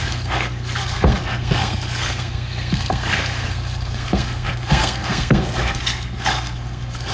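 A gloved hand kneading and squeezing rough bread dough in a plastic bowl: squishing and plastic rustling, with scattered sharp knocks of the bowl and hand, the loudest about five and a half seconds in.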